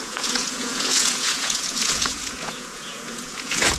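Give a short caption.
A swarm of flying insects buzzing steadily.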